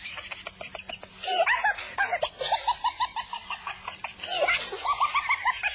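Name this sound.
laughter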